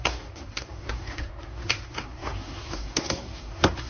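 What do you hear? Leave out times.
Keyboard typing: irregular clicks and taps, with a steady low hum beneath.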